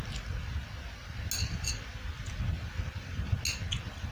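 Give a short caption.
Metal chopsticks clicking against a plate and each other while picking up noodles: short sharp clinks at irregular intervals, some in quick pairs, over a low steady rumble.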